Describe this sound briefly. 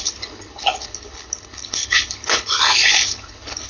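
Metal spatula knocking and scraping in a frying pan as fried tofu is lifted out of the hot oil onto a plate: a few sharp knocks.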